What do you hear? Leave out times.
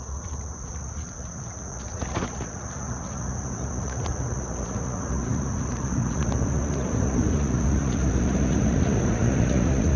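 Steady, high-pitched chorus of insects ringing without a break.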